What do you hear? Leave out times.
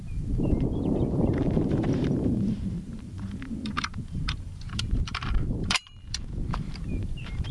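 A rifle being handled and set up on a shooting rest.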